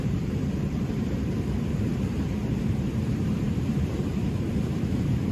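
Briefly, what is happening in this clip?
Fast river rapids rushing over sandstone ledges.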